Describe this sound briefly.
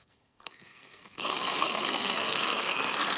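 Aerosol foam can spraying foam into a bowl.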